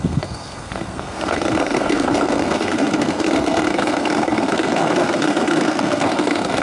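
Toddler's plastic tricycle rolling along an asphalt path: its wheels grind and rattle steadily with many small clicks, getting louder about a second in.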